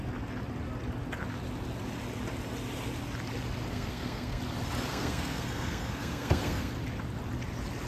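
A motor running with a steady low hum under outdoor wind and water noise, with a single short knock about six and a half seconds in.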